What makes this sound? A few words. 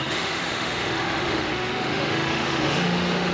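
sawmill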